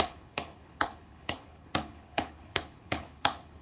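A hand and a cat's paws tapping at each other on a glass door: a quick run of sharp taps, about two to three a second, stopping shortly before the end.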